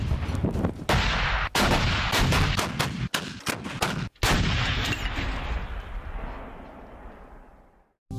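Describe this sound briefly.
Towed artillery gun firing again and again.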